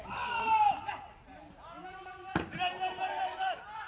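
Voices shouting and calling out, held and drawn-out, with one sharp knock about two and a half seconds in.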